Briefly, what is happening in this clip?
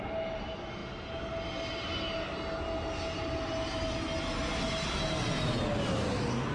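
Twin-engine jet airliner on final approach to land, passing low overhead.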